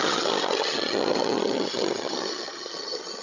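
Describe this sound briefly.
FMS Avanti electric ducted-fan RC jet flying past.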